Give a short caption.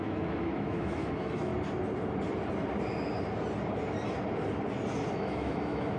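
An MTR M-Train heard from inside the carriage as it pulls out of a station: steady running noise from the wheels and motors.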